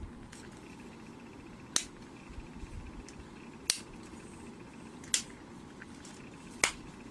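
Quick-release leg locks on a Taurus TG5060TR tripod snapping open, four sharp clicks spaced about one and a half to two seconds apart.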